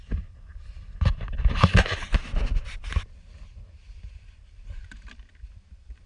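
Handling noise from a small action camera being turned around and held close: a cluster of loud scrapes and knocks in the first half, then a quieter low rumble with faint ticks.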